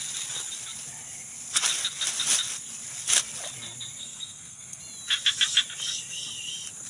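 A few short, sharp clicks and rustles as hands bait a fishing hook with a worm, with a quick cluster of clicks a little past the middle, over a steady high insect drone.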